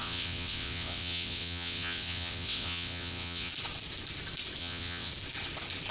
Valenciennes, France - Sewers soundscape
Into the Valenciennes sewers, sounds of the water raining from everywhere. To be here is the best Christmas day ever !